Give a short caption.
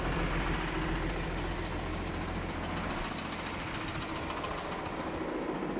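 John Deere 710D backhoe's diesel engine running steadily, with no sharp knocks.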